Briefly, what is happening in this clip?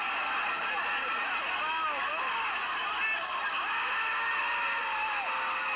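Basketball gym crowd: many voices shouting and cheering at once, with no single voice standing out.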